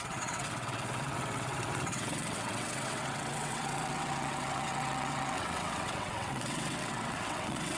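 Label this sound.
stump grinder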